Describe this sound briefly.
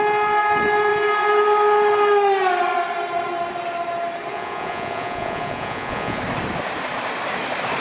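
Electric locomotive's air horn sounding one long blast as the train passes at speed.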